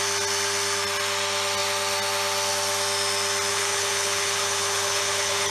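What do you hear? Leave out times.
An electric motor driving a triplex plunger pump (a pressure-washer type pump) runs steadily with a whine.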